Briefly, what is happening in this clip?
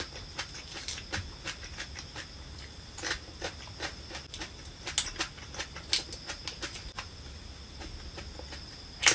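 Close-up eating sounds: crisp raw herbs and vegetables chewed with many small crunches and wet mouth clicks, with leaves torn apart by hand.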